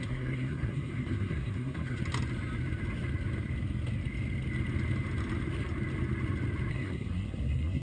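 Motorcycle engine running steadily, a dense low rumble.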